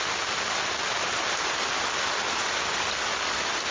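Steady rain falling, heard from under a tent canopy.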